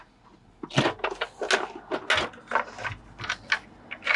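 Irregular plastic clicks and knocks as the front cover of a BG Sync EV Wall Charger 2 is worked loose and lifted off the charger's casing, starting about a second in.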